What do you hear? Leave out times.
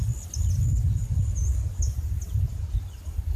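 Small birds chirping, with one short rapid trill, over a steady high whine.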